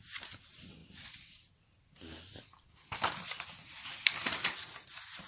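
Soft paper rustling as a small child handles and turns the pages of a picture book, with a run of short crackles and taps in the second half.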